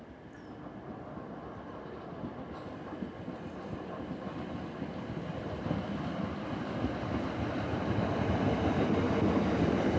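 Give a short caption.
Class 455 electric multiple unit running in along the platform, its rumble growing steadily louder as it draws alongside.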